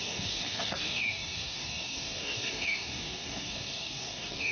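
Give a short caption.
Outdoor ambience: a steady high insect drone, with a few short bird chirps scattered through it.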